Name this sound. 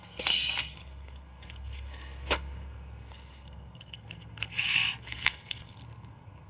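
breaking plastic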